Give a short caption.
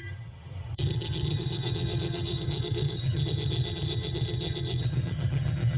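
An electric vehicle horn sounds in short blasts.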